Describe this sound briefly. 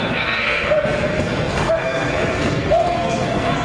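Indistinct voices and shouts echoing in a gymnasium, with occasional squeaks and thumps from the wrestlers' bodies and shoes on the mat.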